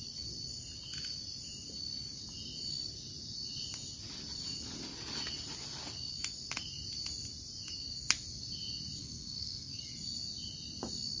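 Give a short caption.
Night-time insect chorus in tropical forest.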